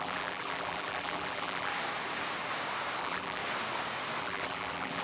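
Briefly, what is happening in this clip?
Heavy rain pouring steadily onto a corrugated roof, a dense even hiss of drops.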